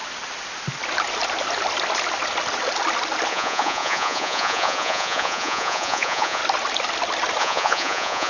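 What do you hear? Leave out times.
Water of a shallow rocky stream flowing steadily.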